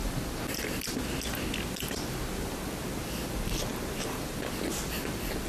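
A person biting and chewing a filled brownie batter donut, with quiet, scattered mouth clicks and smacks.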